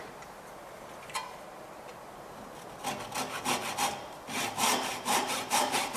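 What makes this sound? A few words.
hand saw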